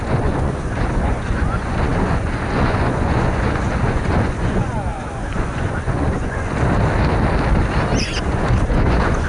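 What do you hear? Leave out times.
Wind buffeting the camera microphone with a heavy low rumble, over the thuds of footsteps on sand.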